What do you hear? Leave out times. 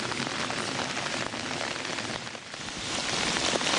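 Torrential rain in a thunderstorm, a loud, dense, steady hiss of rain pouring down.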